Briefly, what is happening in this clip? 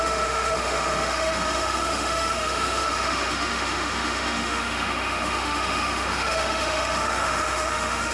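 Firewood processor running with a steady mechanical drone as its ram feeds a log.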